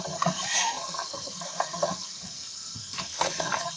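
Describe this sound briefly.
A plastic spoon stirring a thick broth of mutton trotters and ground mash dal in an aluminium pot: irregular liquid sloshing and swishing, with short clicks scattered through it.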